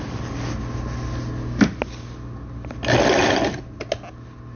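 Lion Line 17 household sewing machine running after a gearbox replacement, a steady hum with a couple of clicks during a test on stretch fabric. About three seconds in there is a short, loud hiss-like burst, then a few clicks near the end as the stitch-selector dial is turned.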